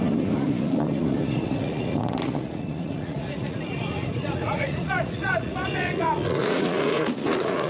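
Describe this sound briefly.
Muscle-car engines held on a two-step launch limiter, revving hard against the limiter with rapid popping and banging from the exhaust.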